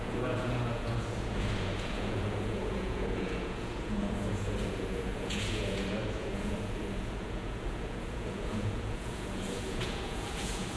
Museum Ambience
Recorded to iPhone using Sennheiser Ambeo Smart Headset (binaural mic).
Recorded at the Museum of Modern Art (MOMA) in NYC on April 21, 2021. Quiet ambience of interior art gallery on a day with light attendance. Some small background chatter throughout.
atmosphere, general-noise, background-sound, soundscape, museum, interior, ambiance, field-recording, ambience, background, ambient